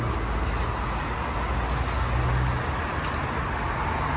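Steady low hum and rushing noise at a gas station pump while a car is being fuelled.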